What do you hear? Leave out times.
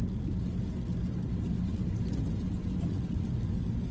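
Car driving along a wet road, heard from inside the cabin: a steady low rumble of engine and tyre noise.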